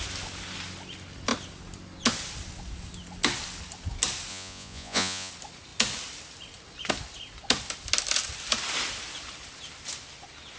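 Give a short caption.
Blade chopping into the branches of an old lychee tree.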